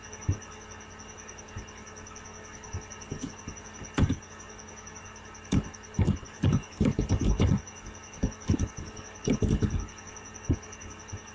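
Computer keyboard keystrokes and mouse clicks: scattered single clicks with quick runs of taps in the middle, over a faint steady high-pitched whine.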